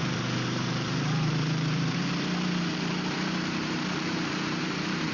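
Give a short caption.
Supercharged engines of custom pulling tractors running flat out under load, the engine note wavering up and down as they pull.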